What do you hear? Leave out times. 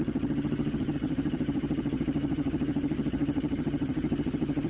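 Kawasaki Ninja 250R's parallel-twin engine idling steadily while stopped.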